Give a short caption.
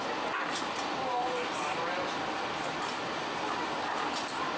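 Steady rushing of a parked monorail car's cabin air conditioning, with faint passenger voices and a few light clicks.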